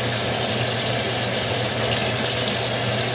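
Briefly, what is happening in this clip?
Kitchen tap running steadily.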